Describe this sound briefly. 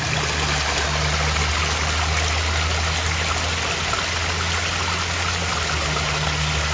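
Small waterfall and creek running, a steady rush of water.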